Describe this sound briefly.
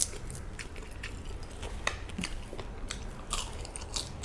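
Close-up chewing and crunching of crispy fried fish with rice, eaten by hand, with irregular wet mouth clicks and smacks.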